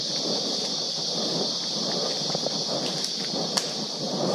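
Steady high-pitched insect chorus in tropical forest, with the rustle of footsteps on the trail underneath and one sharp click about four seconds in.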